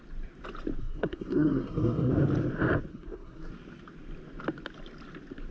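Small waves lapping and slapping against an inflatable stand-up paddleboard, with a few sharp knocks. About one and a half to two and a half seconds in comes a louder stretch of rubbing and scraping as the fishing rod is handled.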